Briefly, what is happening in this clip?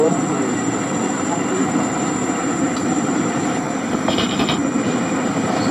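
Outdoor ambience: indistinct distant voices, a steady high insect whine, and a motor vehicle passing.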